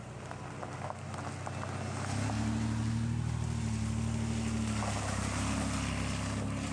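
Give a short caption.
Ford sedan driving past slowly on a dirt road: tyres crunch on the gravel as it approaches.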